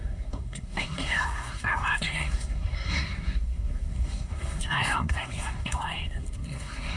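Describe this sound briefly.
A woman whispering.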